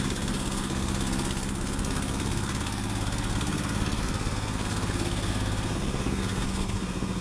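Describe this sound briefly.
Small engine of a homemade mini-tractor running steadily under load while it pulls a mouldboard plow through turf.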